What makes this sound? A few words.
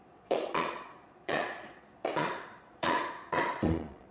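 pickleball paddle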